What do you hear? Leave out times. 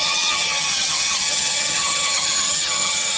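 Kraft&Dele benchtop electric planer running and cutting a board: a loud, steady motor whine with cutter noise.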